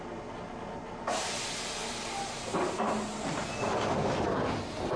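Tobu electric train standing at a station platform: a hiss of air and a few short knocks, starting about a second in.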